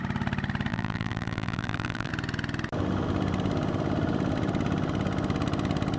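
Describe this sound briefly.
Single-cylinder diesel engine of a two-wheel walking tractor running steadily under load as it hauls a loaded trailer through deep mud.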